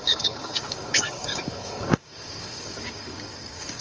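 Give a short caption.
Baby macaque squealing in three bouts of very high-pitched squeaks.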